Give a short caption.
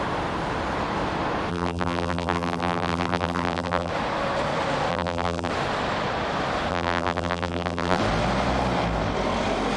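Heavy road traffic: a steady rush of tyres and engines.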